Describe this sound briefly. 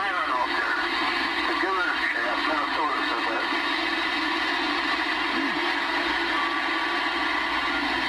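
Galaxy DX-2547 CB base station radio receiving on its speaker.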